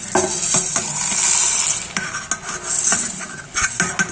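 Dry coriander seeds and dried red chillies rustling as they are stirred in a steel mixer-grinder jar, with several sharp clinks of a steel utensil against the jar.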